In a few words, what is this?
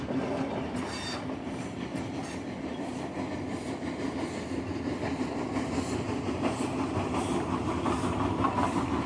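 train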